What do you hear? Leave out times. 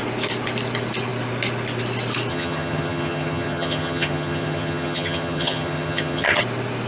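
Scattered light clicks and taps from trading cards and hard plastic card holders being handled, a couple of dozen short sharp ticks at irregular intervals over a faint steady low hum.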